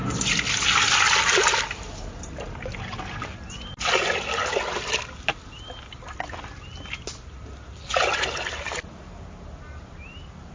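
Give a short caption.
Water being poured into a stainless steel pot in three pours.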